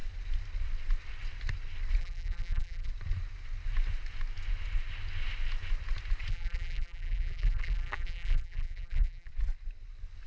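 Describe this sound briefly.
Mountain bike descending a dirt singletrack at speed: wind buffeting the microphone over a constant rumble of tyres and frame on the trail, with occasional sharp knocks as the bike hits rocks and roots.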